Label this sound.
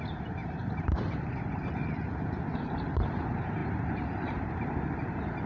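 knock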